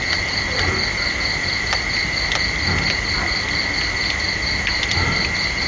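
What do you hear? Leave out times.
Crickets calling steadily in the grass: a continuous high trill.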